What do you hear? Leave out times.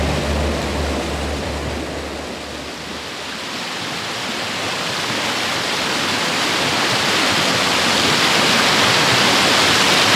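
KiHa 40-series diesel railcar running past with its engine drumming low and steady.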